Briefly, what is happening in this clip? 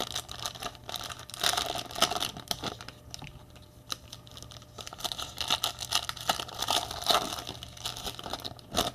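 Foil wrapper of a trading card pack being torn open and crinkled by hand.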